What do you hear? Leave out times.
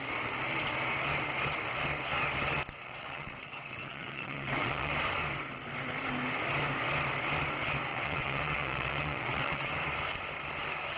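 Race engine of a winged oval stock car running hard under racing load, heard from inside the cockpit.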